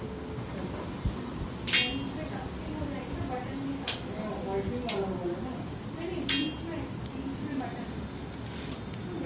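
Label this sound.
clinks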